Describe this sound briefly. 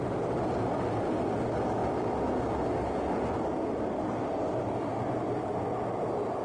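MTR M-Train electric metro train running through an underground station without stopping, a steady loud rumble of wheels and running gear heard through the platform screen doors.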